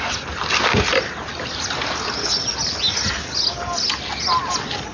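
Small birds chirping repeatedly, with a single sharp knock about a second in as the plastic lid of the clay bowl is put down on the ground.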